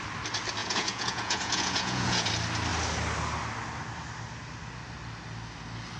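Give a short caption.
Kobelco SK35SR mini excavator's diesel engine running steadily, its note swelling under load now and then as the hydraulics work the bucket. Several bursts of clattering come as the steel bucket digs and scrapes in the soil.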